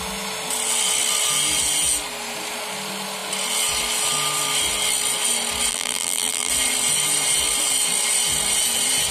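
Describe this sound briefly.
Electric angle grinder spinning up and running with a steady whine, its disc grinding against the metal rim of a brake drum.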